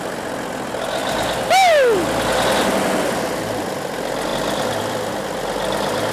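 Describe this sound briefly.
Diesel engine of a 1950s Euclid off-road dump truck idling steadily, running after sitting for more than ten years.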